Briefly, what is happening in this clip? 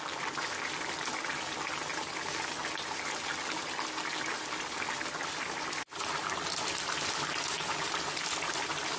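Chicken feet simmering in a thick spicy sauce in an aluminium wok, the sauce bubbling and hissing steadily.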